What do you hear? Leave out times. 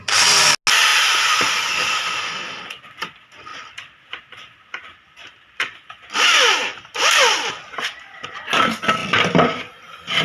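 Handheld corded electric drill boring into a wooden board in several short runs.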